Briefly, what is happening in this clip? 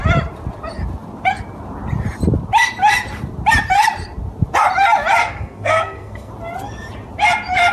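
A dog barking repeatedly in short calls, often two or three in quick succession, with brief pauses between the groups.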